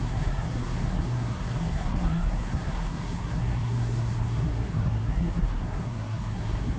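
BMW M240i's 3.0-litre B58 straight-six running at a steady, light cruise, its drone holding one low pitch over tyre and road rumble.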